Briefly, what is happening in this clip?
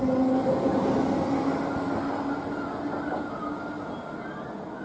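A British Rail Class 321 electric multiple unit pulling away.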